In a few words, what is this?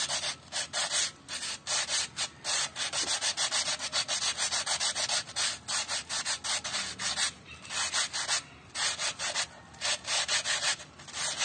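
sandpaper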